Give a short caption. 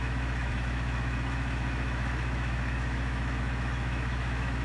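DMF15HSA horizontal six-cylinder diesel engine of a KiHa 47 railcar idling steadily under the floor, a constant low engine tone with no revving.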